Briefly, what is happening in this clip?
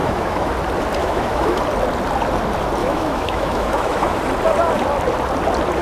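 Steady rushing of a shallow, fast-flowing river.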